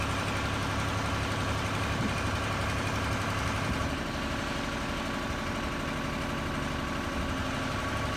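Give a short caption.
Articulating boom lift's engine running steadily, with an even low pulse and no change in speed.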